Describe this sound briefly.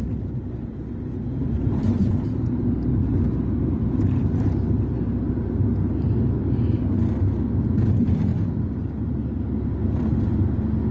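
Ford Transit heard from inside the cabin while on the move: steady engine and road rumble, with a few short knocks and rattles.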